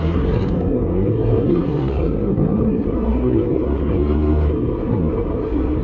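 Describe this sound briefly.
Motorcycle engine running while riding, its pitch rising and falling several times as the throttle is opened and eased, over a steady rush of wind and road noise.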